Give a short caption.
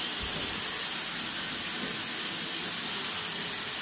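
Steady hiss of a high-pressure water jet spraying the evaporator coil of a wall-mounted split air conditioner.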